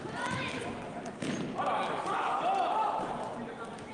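Basketball game in an echoing sports hall: voices calling and shouting on and around the court, with a few thuds of the ball bouncing on the floor.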